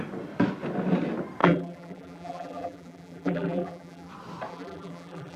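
Porcelain cups and saucers clinking and knocking as they are set down on a wooden table: a few sharp separate clinks, spaced a second or more apart.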